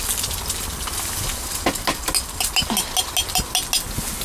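A metal spoon clinking quickly and repeatedly against a metal dish, a run of ringing clinks about six a second for around two seconds, starting about two seconds in.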